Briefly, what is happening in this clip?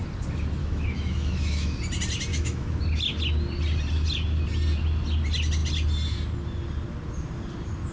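Wild songbirds calling and singing in many short, high phrases, over a steady low hum.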